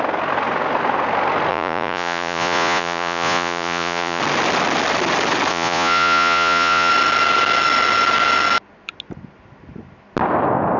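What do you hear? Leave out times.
Heavy-lift helicopter's rotor and turbines: a steady rushing noise with a high whine.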